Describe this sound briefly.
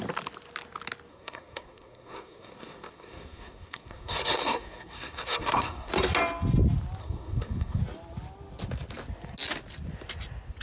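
Lithium-ion pouch cells of a VW ID.3/ID.4 battery module being pried and worked apart by hand with a flat scraper.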